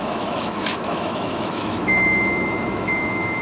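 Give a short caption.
Car cabin hum from the running engine, heard from inside the car.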